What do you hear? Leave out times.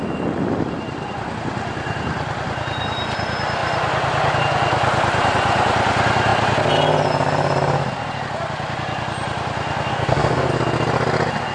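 A 2014 Yamaha MT-07's parallel-twin engine running through a Tiger full exhaust system with decat headers, pulsing evenly at low speed in stop-and-go traffic.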